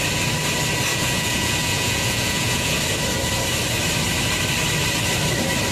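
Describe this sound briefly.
Steady hiss of workshop machinery running, with a faint steady whine underneath.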